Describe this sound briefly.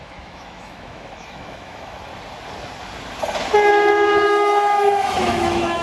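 Indian Railways WAP-7 electric locomotive approaching at speed.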